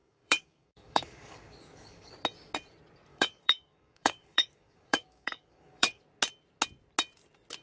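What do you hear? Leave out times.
Hand hammer striking red-hot plow steel on an anvil while forging a knife blade.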